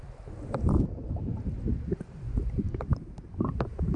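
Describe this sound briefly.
Muffled underwater rush of water and bubbles around a camera held by a swimmer, surging several times as she strokes, with short crackles of bubbles over a low rumble.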